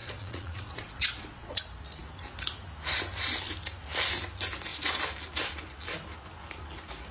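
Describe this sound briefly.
Close-miked chewing and biting of stir-fried meat and green peppers, with irregular wet clicks and crunches from the mouth.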